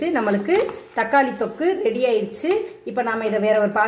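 A person's voice talking almost without a break, over light clinks and scrapes of a metal spoon stirring thick paste in a pan.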